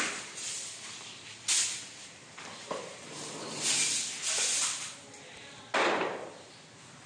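Short hand broom sweeping a stone floor in a series of brushy swishes, with one sharp knock about six seconds in.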